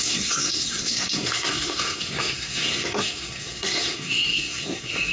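Egg frying in oil in a metal pan with a quiet sizzle, and the occasional clink and scrape of a spatula stirring it against the pan. A short high chirp comes twice, about four and five seconds in.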